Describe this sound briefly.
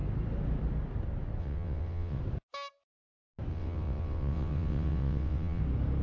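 149cc Kavan S scooter engine running at low speed through traffic, with road noise and nearby cars.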